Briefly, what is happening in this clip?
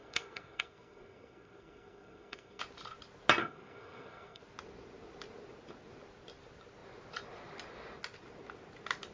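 Small plastic parts of a model tractor cab clicking and tapping as they are pressed and fitted together by hand: scattered light clicks.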